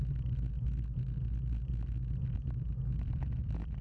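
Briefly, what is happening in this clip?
Steady, loud wind rumble on the microphone of an action camera mounted on a road bike moving at race speed, mixed with road noise from the tyres.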